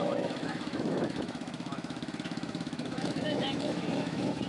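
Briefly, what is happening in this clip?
ATV engines idling and revving across the bog pit, the pitch rising and falling.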